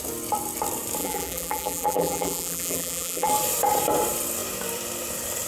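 White-breasted waterhen meat going into hot oil with onions and tomatoes in a clay cooking pot, sizzling and frying, the sizzle growing louder about halfway through as the meat settles in. Several short knocks against the clay pot, each ringing briefly, through the first two-thirds.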